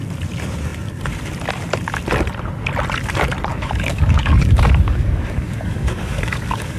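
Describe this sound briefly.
Wet dirt blocks squeezed and crumbled by hand over a tub of muddy water: crackling crumbles, water sloshing, and crumbs and wet clumps pattering down into the water.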